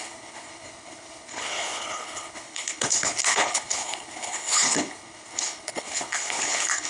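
A cat's claws and paws clicking and scrabbling on a hardwood floor as she chases and pounces on a toy. The taps come in scattered, uneven bunches, thickest around the middle.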